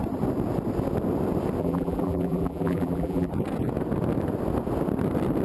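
Airflow buffeting the microphone of the onboard camera on an FPV model airplane in flight: loud, steady wind noise, heaviest in the low end.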